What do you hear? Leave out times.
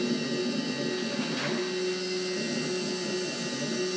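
CNC milling machine's spindle and axis motors running as it engraves lettering into a plate: a steady hum.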